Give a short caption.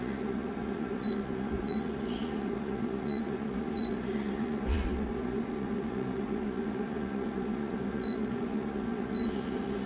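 Colour office copier running a copy job, humming steadily with its fans and motors.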